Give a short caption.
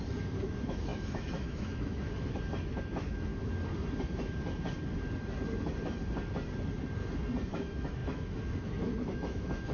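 Grain hopper wagons of a freight train rolling steadily past, their wheels clicking rapidly over rail joints above a constant low rumble. A thin, steady high whine sits over the rumble.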